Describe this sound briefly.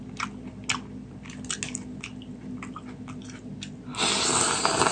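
A person eating rice-noodle soup close to the microphone: chewing.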